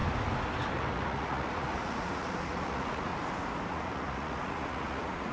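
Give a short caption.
Steady rumble of a diesel shunting locomotive running off into the distance, blended with city and railway noise.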